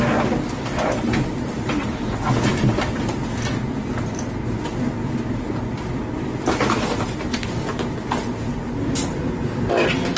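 Handling noises from packing a fabric backpack and a plastic water bottle: scattered rustles, clicks and light knocks, with the sharpest knock about nine and a half seconds in, followed by a brief squeak.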